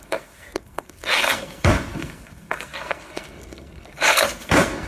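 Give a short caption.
Hockey snap shots taken off a plastic shooting board.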